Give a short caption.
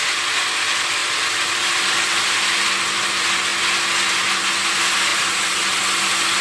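Hammer mill running and grinding maize kernels: a loud, steady grinding rush over a constant motor hum.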